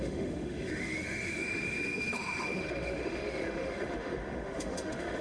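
Opel Astra driving on the road, heard from inside the cabin: a loud, steady rumble of engine, tyre and wind noise. A high steady whine sounds over it from about half a second in until about three and a half seconds in.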